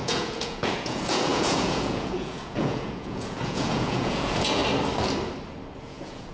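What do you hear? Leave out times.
Footsteps on a perforated steel mezzanine floor: an uneven series of thuds and taps.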